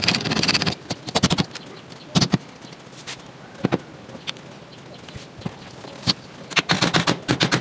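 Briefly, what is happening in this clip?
Hand work on a refrigerator cabinet's door and glass panel: scattered knocks and clicks, a scratchy rubbing stretch.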